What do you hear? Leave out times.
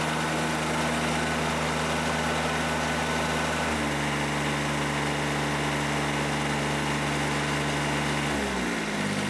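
Kubota TG1860 lawn tractor's 18-horsepower three-cylinder diesel engine running.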